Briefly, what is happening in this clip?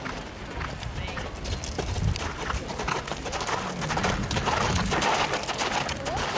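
Horse cantering on a sand arena, its hoofbeats thudding, with background voices.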